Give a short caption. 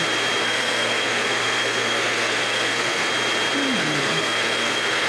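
Indoor vacuum cleaner running steadily at full power: a continuous whooshing hum with a thin high whine over it.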